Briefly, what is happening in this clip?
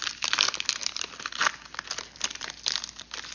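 Foil wrapper of a Pokémon trading-card booster pack being torn and peeled open by hand, crinkling and crackling in a dense run of sharp crackles.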